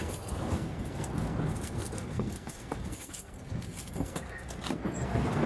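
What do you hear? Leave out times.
Tornado winds rushing around a building.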